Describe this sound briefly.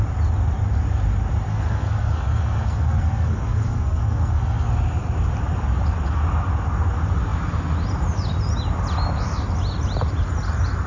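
Summer evening rural ambience: a faint chorus of insects over a steady low rumble.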